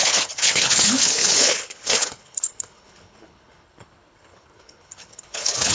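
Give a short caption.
Close, crackly crinkling of aluminium foil being handled, in two bursts.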